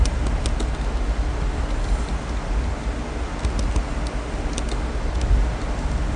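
Computer keyboard keys clicking in a few short runs of keystrokes over a low steady rumble: typing while editing code.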